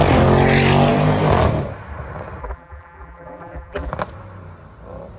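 Audi RS6 Avant's twin-turbo V8 through a Milltek exhaust, loud as it drives past, its pitch falling as it pulls away and fades within about two seconds. About four seconds in come two sharp cracks.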